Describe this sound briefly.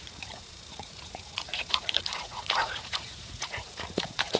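Rottweiler chewing and crunching her snacks.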